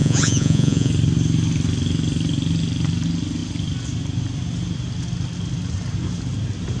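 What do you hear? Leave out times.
A motor vehicle's engine running, a low steady rumble that fades gradually.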